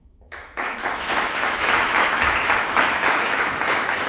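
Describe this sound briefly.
Audience applauding.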